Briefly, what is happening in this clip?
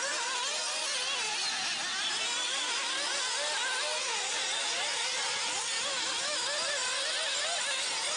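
Several nitro RC buggies' small two-stroke glow-fuel engines running at high revs. They overlap in a constant high whine whose pitch keeps rising and falling as the buggies accelerate and brake.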